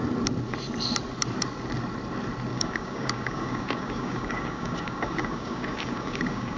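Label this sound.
vehicle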